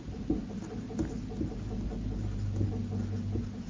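Marker pen writing on a whiteboard: faint scratchy squeaks and small taps of the pen strokes, over a low steady hum that grows louder midway.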